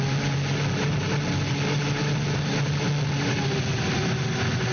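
Unlimited hydroplane running fast on the water, heard from a camera mounted on the boat: the Lycoming T55 turbine engine's steady loud drone under a constant rush of wind and water.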